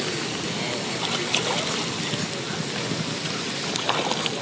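Steady rain and wind noise buffeting the microphone, with a few scattered light ticks.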